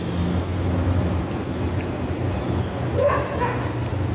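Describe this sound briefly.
Steady high-pitched insect trill, unbroken throughout.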